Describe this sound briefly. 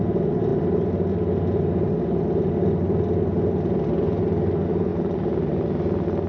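A boat's engines running with a steady low hum.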